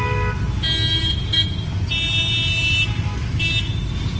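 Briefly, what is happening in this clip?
Night road traffic: a steady rumble of engines and tyres.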